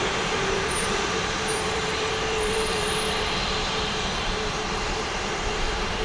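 Airbus A321LR's turbofan engines running at low power as the jet taxis: a steady rush of engine noise with a faint steady tone.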